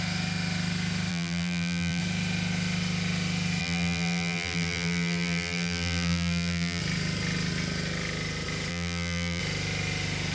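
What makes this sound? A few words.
tiller engine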